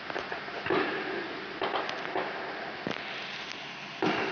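Aerial fireworks bursting in the night sky: a string of about nine sharp bangs, loudest about a second in and again near the end, each trailing a short echo.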